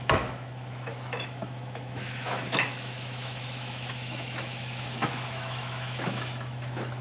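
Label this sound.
hammer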